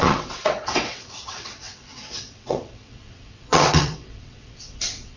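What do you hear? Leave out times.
An egg carton set down on the counter with a knock and handled open.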